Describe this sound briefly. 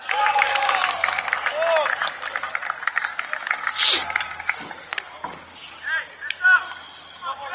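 Players and spectators calling out across a soccer field, the voices too distant to make out.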